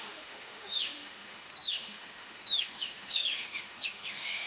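Otters giving repeated high-pitched chirps: short squeaks that each fall in pitch, irregular at about two a second and coming quicker near the end.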